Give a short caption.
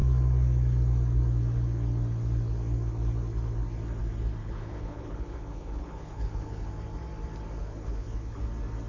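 A motor vehicle's engine running as it drives along.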